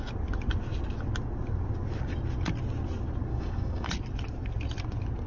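Plastic case of a 2020 Honda Accord key fob being pulled apart by hand: light ticks, then two sharp clicks, one about halfway through and a louder one a second and a half later, over a steady low hum.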